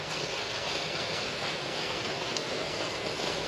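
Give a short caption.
Steam locomotive TY42-107 and its passenger coaches rolling across a steel girder railway bridge.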